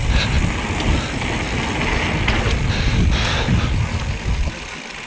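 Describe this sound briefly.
Wind rushing over the camera microphone and tyres rolling on a packed dirt trail as a mountain bike descends at speed.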